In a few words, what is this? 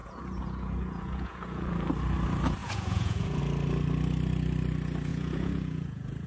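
scooter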